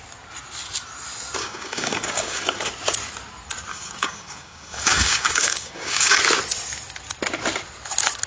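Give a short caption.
Newspaper rustling and crinkling as a stack of newspaper and a boxed roll of aluminium foil are handled, with scattered small clicks and knocks.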